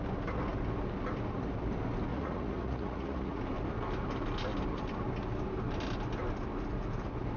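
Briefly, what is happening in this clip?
A vehicle running steadily along the road, with a constant low engine and road hum and a few small clicks.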